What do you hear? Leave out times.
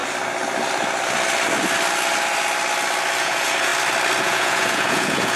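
Marshall 802 tractor's diesel engine running steadily under load as it pulls a plough through stubble.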